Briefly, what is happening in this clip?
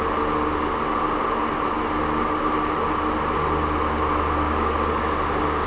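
Air King 9214GT high-velocity floor fan running steadily: an even rush of air over a low motor hum.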